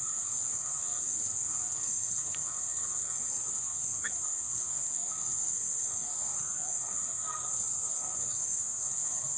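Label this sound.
insect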